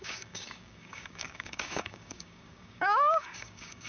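A few sharp clicks in the first half, then a short vocal exclamation with rising pitch about three seconds in, over a steady high hiss.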